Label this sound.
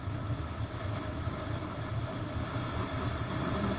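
wind noise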